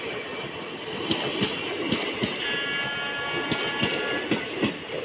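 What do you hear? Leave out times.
Passenger train coaches passing close at speed: a continuous rumble with rapid clickety-clack of the wheels over the rail joints.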